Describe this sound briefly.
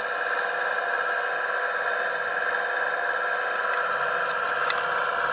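Hydraulic pump of a radio-controlled Hitachi ZX135US model excavator running with a steady whine.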